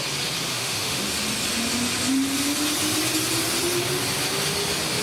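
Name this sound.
train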